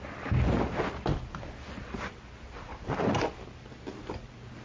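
Phone handling noise while searching for a bag: a few knocks, scrapes and bumps against the microphone, the loudest just under three and a half seconds in.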